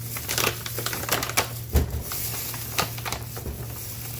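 Plastic sweetener pouch crinkling and crackling as gloved hands work it open, a run of irregular sharp crackles, with a dull knock about two seconds in.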